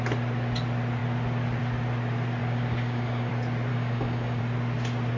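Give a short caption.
A steady low hum, unchanging throughout, with a few faint short clicks and taps scattered over it.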